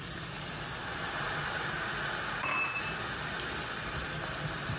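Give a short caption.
Pasta water sizzling in a hot pan over crusted bacon and pasta, deglazing the bottom, as it is stirred with metal tongs.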